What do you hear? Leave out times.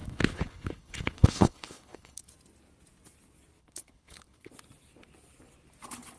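Rustling and crackling of a cast net being handled as fish are picked out of it on grass.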